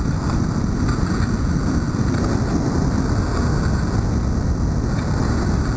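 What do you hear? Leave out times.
Steady rushing wind noise on the microphone of a camera carried at skating speed round an ice rink, a heavy low rumble with no let-up.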